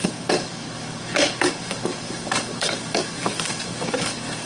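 A puppy knocking a plastic bowl about with its mouth and paws: irregular light plastic knocks and clacks, the sharpest about one and a half seconds in.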